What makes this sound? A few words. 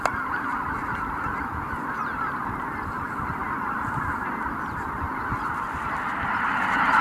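geese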